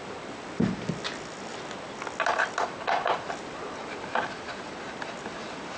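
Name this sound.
handling noise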